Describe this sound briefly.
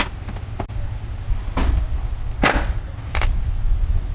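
Wire stripper snapping and clicking as its jaws grip and strip the insulation off a single-core wire.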